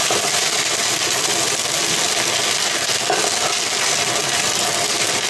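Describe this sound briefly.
Egg fried rice sizzling in hot oil in a pot, stirred slowly with a wooden spatula that scrapes and taps against the pot at irregular moments.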